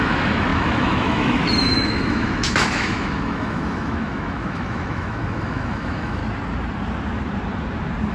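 A single sharp firework bang about two and a half seconds in, just after a brief high whistle, over a steady background rumble of the outdoor crowd and traffic.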